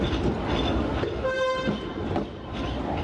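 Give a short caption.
A 2 ft narrow-gauge train carriage running along, its wheels clattering over the rail joints with a steady rumble, heard from an open veranda. Late on there is one short toot of the horn.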